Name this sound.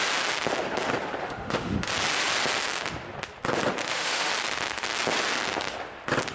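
firework battery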